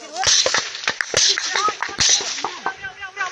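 Gunfire: a handful of sharp, irregularly spaced cracks, the loudest about half a second, one, and two seconds in.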